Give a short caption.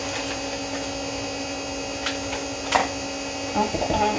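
A steady electrical hum made of several constant tones.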